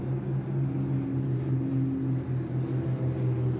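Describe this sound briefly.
Formation of three propeller aircraft flying overhead, their engines and propellers making a loud, steady drone whose pitch wavers slightly as they pass.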